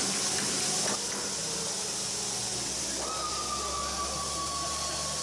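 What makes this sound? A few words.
hiss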